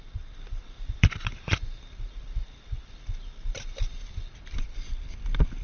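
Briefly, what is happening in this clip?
BMX bike rolling over concrete pavement, heard close from the rider's mounted camera: steady low thudding with about half a dozen sharp clacks as the bike jolts over seams and cracks.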